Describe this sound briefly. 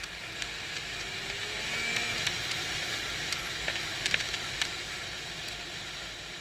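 Snowmobile engine running on the move, its pitch rising and falling with the throttle, over a steady rushing noise, with scattered sharp clicks.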